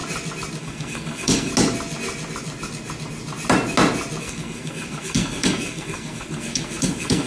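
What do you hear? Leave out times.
Power hammer blows on a hand-held top tool set on red-hot steel over the lower die. Short, sharp metallic strikes come singly or in quick twos and threes.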